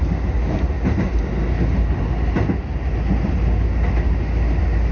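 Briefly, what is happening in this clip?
Kotoden Kotohira Line electric train heard from inside the front car as it runs along the track. There is a steady heavy rumble of wheels on rail and running gear, with a few faint clicks.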